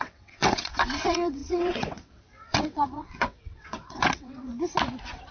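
Sharp blows of a hand tool striking and breaking up wooden pallet boards, about six strikes at uneven intervals.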